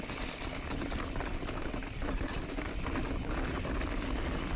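Mountain bike riding fast down a rough dirt and rock trail: tyres rumbling over the ground and the bike clattering over bumps, with wind buffeting the microphone.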